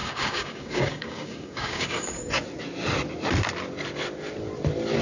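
A knife stabbing and scraping into a plastic piggy bank: scratchy scraping broken by several sharp knocks, the loudest a double knock about three and a half seconds in.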